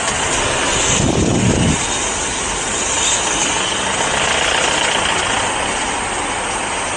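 Steam locomotive moving slowly away over the station track. There is a steady background of engine and ambient noise, and a short, loud, low rumble about a second in.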